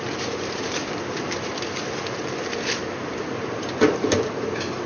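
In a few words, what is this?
fryer basket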